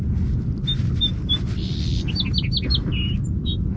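A small bird singing: three short whistled notes about a second in, then a quick run of falling chirps and two more notes near the end. A steady low rumble lies underneath.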